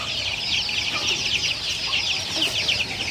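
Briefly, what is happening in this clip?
A flock of young white chickens peeping constantly: a dense chorus of many short, high, falling peeps overlapping without a break.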